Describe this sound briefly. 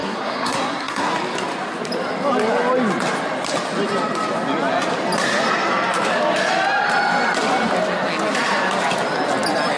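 Badminton rally in a large sports hall.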